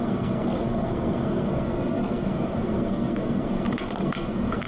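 Steady background hum with a few light, sharp clicks and taps about four seconds in, as powder flux is shaken from a metal can into a small glass dish.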